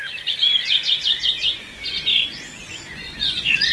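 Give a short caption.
Birds singing in a dawn chorus.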